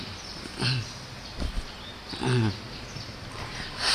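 A man's voice making a few short, low vocal sounds with pauses between, not clear words, then a sudden breathy burst at the very end as he brings a tissue to his face.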